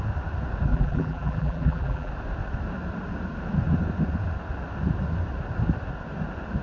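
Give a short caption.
Wind buffeting the microphone in uneven gusts, over a faint steady low drone of a distant engine.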